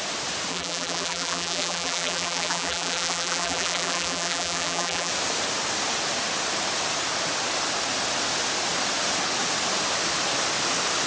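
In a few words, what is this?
waterfall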